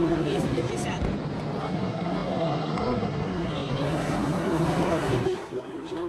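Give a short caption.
A sports car's engine under hard acceleration, its pitch climbing and dropping back at each of a series of upshifts.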